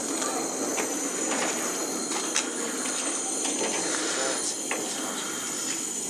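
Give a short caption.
Railway turntable slowly rotating a narrow gauge steam locomotive, turned by hand: a steady hiss of escaping steam with a rumble, and occasional sharp clicks and clanks from the turntable.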